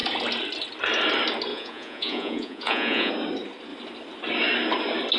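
Hot oil sizzling in a karahi as pakoras deep-fry, the sizzle swelling and fading several times.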